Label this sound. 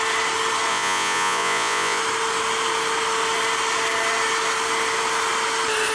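router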